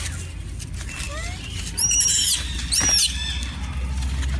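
Macaque giving two shrill, high-pitched screams a little past the middle, about half a second apart, each rising then falling in pitch, after a few faint rising squeaks.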